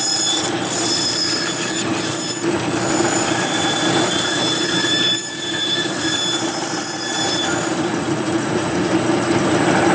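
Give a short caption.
Bandsaw running with a steady motor hum while its blade cuts through a wooden block.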